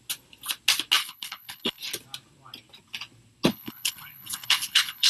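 Tarot cards being shuffled and handled: a quick, irregular run of light clicks and flicks of card stock, with a single soft knock a little after three and a half seconds in.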